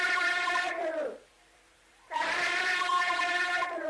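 A voice intoning long drawn-out 'sadhu' calls, the closing response of Buddhist chanting, each one held on a steady pitch and dropping at its end. One call ends about a second in, and the next begins past halfway and falls away right at the end.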